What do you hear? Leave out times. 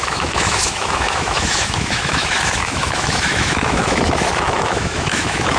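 Inline skate wheels rolling over a brick-paver path, with irregular clicks as they cross the joints, and wind buffeting the microphone.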